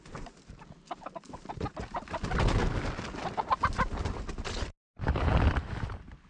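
Domestic hens clucking over a run of crackling and rustling, which cuts off abruptly about five seconds in; a moment later comes a short burst of rustling noise.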